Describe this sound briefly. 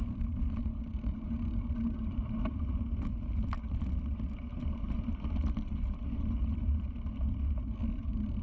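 Mountain bike riding a rough dirt trail, heard from an on-bike camera: a steady loud rumble of wind and tyre noise on the microphone, with scattered clicks and knocks from the bike rattling over bumps.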